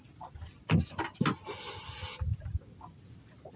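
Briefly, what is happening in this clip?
Scattered knocks and clicks of fishing rods and reels being handled.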